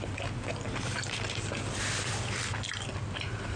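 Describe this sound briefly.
Close-miked biting and chewing of teriyaki turkey jerky: many small wet clicks and crackles of the dried meat being worked in the mouth.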